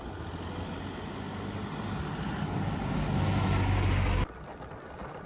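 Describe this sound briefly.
A motor vehicle's engine hum and road noise growing steadily louder as it approaches.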